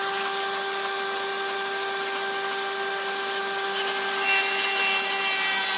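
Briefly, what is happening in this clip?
Wood planer running with a steady machine whine while timber is fed through.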